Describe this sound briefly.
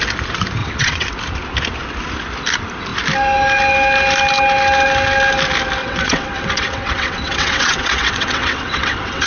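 Oigawa Railway E101 electric locomotive, hauling four old passenger coaches, approaching and passing.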